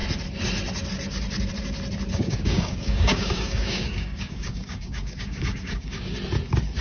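A flat brush's bristles scrubbing dry-brush paint onto a primed steel test sheet: faint, irregular scratching strokes, with a light tap about three seconds in.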